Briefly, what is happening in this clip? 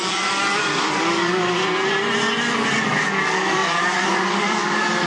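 Racing go-kart engines revving up and down as the karts lap the track, two or more engines overlapping, their pitch rising and falling continuously through the corners and straights.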